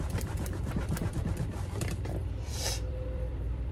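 A cloth rubbed over a leather handbag to lift small spots: soft, quick scrubbing strokes, with one brighter swipe near the end, over a steady low room hum.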